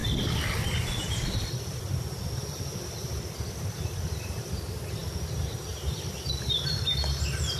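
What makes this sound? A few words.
birds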